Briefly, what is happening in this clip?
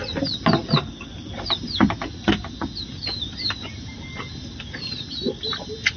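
Birds chirping in quick, repeated high notes, with chickens clucking, over scattered sharp clicks and smacks of someone eating sticky rice and grilled fish by hand.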